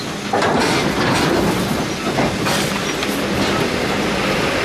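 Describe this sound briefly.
Suburban electric multiple unit at a platform: a steady hum from the standing train, a burst of air hiss, a short high beep.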